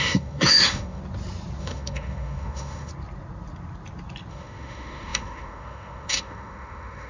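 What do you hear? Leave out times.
A man coughing and clearing his throat.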